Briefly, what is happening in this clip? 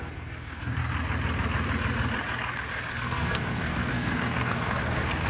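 24-valve Cummins inline-six diesel idling steadily.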